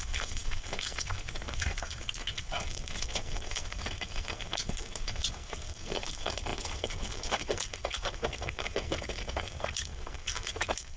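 Close-miked eating sounds played at double speed: fingers squishing through curried biryani rice, with wet chewing and lip smacks. A dense run of quick clicks and smacks sits over a low steady hum.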